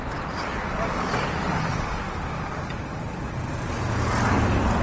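Road traffic: a car passing on the street, its engine and tyre noise growing louder about four seconds in.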